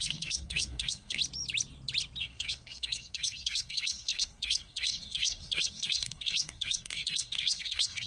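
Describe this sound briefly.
Bar-winged prinia (ciblek) singing continuously.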